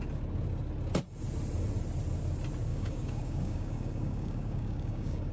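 Semi-truck diesel engine idling steadily, a low rumble heard from inside the cab, with a short sharp click and brief drop in sound about half a second in.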